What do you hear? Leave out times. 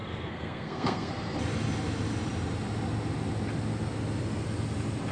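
Hitachi hydraulic excavator's diesel engine running steadily.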